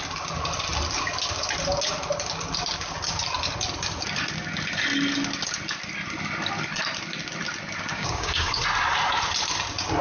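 Egg-coated beef shami kebab patties shallow-frying in hot oil on a flat iron tawa: a steady sizzle with scattered crackles and pops, louder for a moment near the end.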